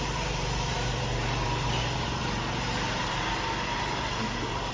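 Motorboat engine running steadily on the canal: a constant engine hum with a steady higher whine.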